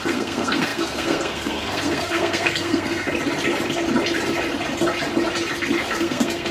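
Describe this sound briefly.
Wort draining from an orange drink-cooler mash tun as a steady running, pouring stream: the first runnings of an all-grain mash after starch conversion, before a batch sparge.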